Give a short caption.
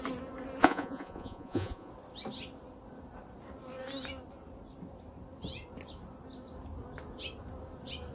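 Honey bees buzzing steadily around an open hive.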